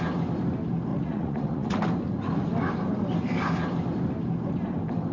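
Engine of a small motorboat running steadily with a low hum, with a sharp knock about midway and another near the end.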